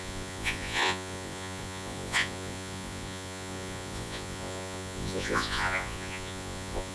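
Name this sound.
juice can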